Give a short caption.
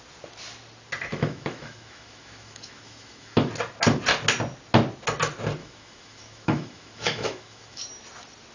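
Hammer tapping on wood, the cedar frame and its dowel pegs on the loft board, in irregular groups of sharp knocks.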